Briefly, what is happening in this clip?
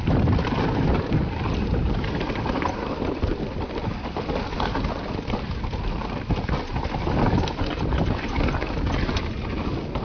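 Mountain bike descending a dirt trail: tyres running over the ground and the bike rattling and knocking over bumps, with wind buffeting the microphone.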